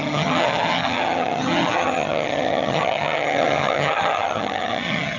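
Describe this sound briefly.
Stihl MS 382 two-stroke chainsaw ripping a mahogany log lengthwise into boards.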